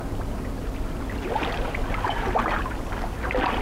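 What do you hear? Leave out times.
Small waves lapping and splashing irregularly against rocks at the water's edge, over a low steady rumble.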